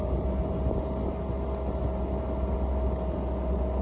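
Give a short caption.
Steady low rumble of a car driving on a paved road: engine and tyre noise.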